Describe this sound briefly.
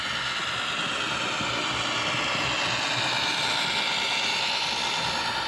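H0-scale model steel train hauled by a model CFL G1206 diesel locomotive, running past.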